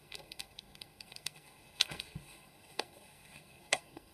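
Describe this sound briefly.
Soft rubbing and small ticks of a brush being wiped on a cloth.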